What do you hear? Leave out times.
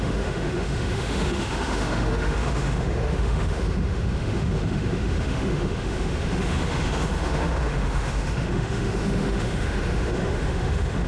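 Double-stack intermodal container cars of a freight train rolling past close by: a loud, steady rumble of steel wheels on the rails.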